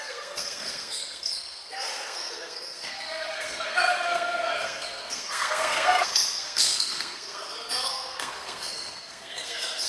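Live sound of an indoor basketball game: the ball bouncing on the wooden court and players' voices calling out, echoing in the gym hall.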